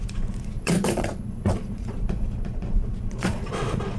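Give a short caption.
Hands unwrapping and opening a shrink-wrapped cardboard trading-card box: irregular crinkling of plastic wrap, taps and scrapes of the cardboard, and rustling of packing paper as the card inside is lifted out.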